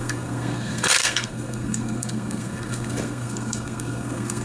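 Small metal dowel-centre markers and a wooden lath being handled over a plastic parts box: a few light clicks and clinks, with one brief, louder burst of handling noise about a second in.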